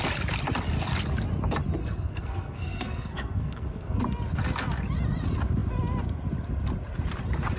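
Gulls and other seabirds giving short, repeated calls, many overlapping, over a steady low rumble.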